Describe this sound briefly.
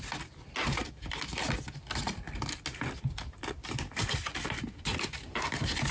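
Folded paper calendar insert being handled and unfolded by hand: faint, irregular paper rustling and crinkling with small ticks and taps.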